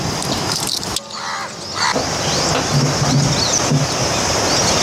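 Outdoor ambience: small birds chirping repeatedly over a steady rushing background noise, with a few sharp clicks in the first second or so.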